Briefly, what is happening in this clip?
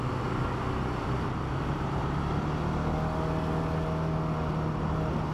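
Motorcycle engine running under way in traffic.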